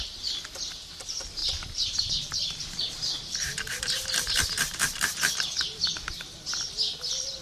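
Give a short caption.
Many small birds chirping continuously in quick, high chirps.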